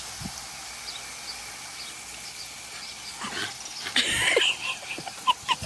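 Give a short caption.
Garden hose spray hissing steadily onto plants and rocks.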